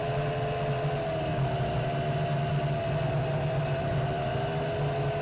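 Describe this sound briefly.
Homemade off-road buggy's engine running as it drives along a dirt track, its pitch rising and falling gently with the throttle.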